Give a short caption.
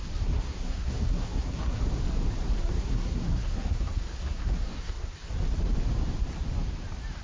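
Wind buffeting the microphone.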